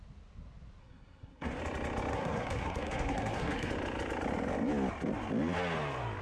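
Husqvarna enduro motorcycle engine, coming in suddenly after a quieter first second and a half as the bike rides a rough forest trail. It revs up and down several times near the end.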